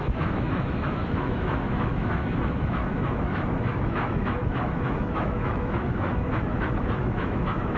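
Steam-hauled passenger train running past at speed, a streamlined New Haven locomotive and its cars. A steady rushing rumble is joined from about three seconds in by rapid, even clicking of several beats a second.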